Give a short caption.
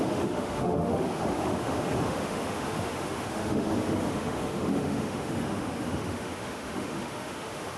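Thunderstorm.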